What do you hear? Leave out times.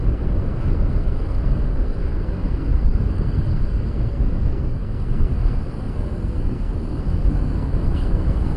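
Wind buffeting and road noise on the microphone of a rider on an automatic scooter moving through traffic, a loud steady rumble that rises and falls, with the engine's hum faintly underneath.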